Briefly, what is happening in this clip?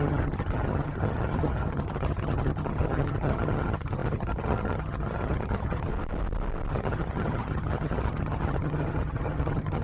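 Honda motor scooter riding along at road speed: its engine runs steadily under the rider's throttle, mixed with loud wind rushing over the microphone.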